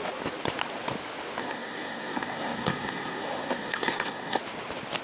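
Scattered sharp clicks and knocks, about half a dozen, over a faint steady hiss; the loudest is a close pair about three and a half seconds in.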